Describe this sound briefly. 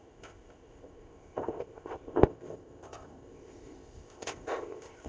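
Low steady rumble with scattered knocks and clicks inside a truck cab.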